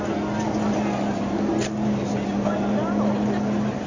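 Steady engine drone from late-model stock cars running slowly on pit road, with indistinct crowd voices over it and a single sharp click about two seconds in.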